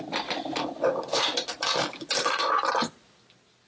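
Wig hair rustling and scratching as a section is handled and split with the hands, with several sharper scrapes. It stops about three seconds in.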